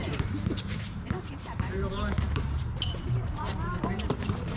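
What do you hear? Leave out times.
Basketball bouncing on an outdoor hard court during a pickup game: sharp, irregularly spaced thuds through the whole stretch, with faint shouts and talk from the players.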